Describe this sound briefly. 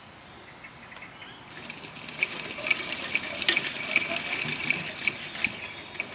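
1902 New Hudson motorcycle being pedalled on its stand to start it.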